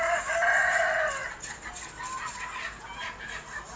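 Rooster crowing: one long drawn-out call that ends about one and a half seconds in, followed by a few short clucks.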